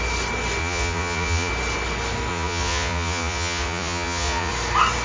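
Robot vacuum cleaner running: a steady motor whir with a few constant whining tones and the hiss of its brushes sweeping over a tiled floor.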